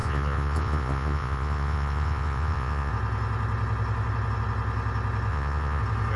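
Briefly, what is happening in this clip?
Two-stroke Detroit Diesel in a 1976 fire truck running at idle.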